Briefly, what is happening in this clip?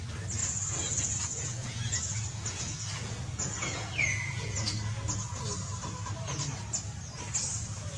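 Birds chirping.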